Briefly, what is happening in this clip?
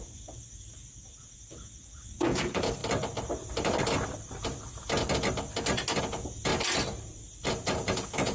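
Hand tools working on a semi truck's cab suspension hardware.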